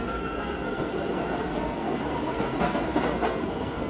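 New York City subway A train pulling out of the station: a steady rumble of steel wheels on the rails with a faint wheel squeal. A few sharp clacks come about three seconds in.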